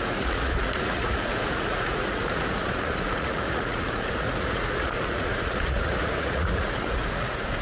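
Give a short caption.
Steady rush of flowing water, with a few short low thumps.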